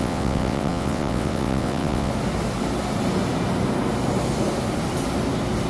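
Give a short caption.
Truck-mounted mobile crane's diesel engine running steadily, a low even drone with a wash of construction-site noise over it.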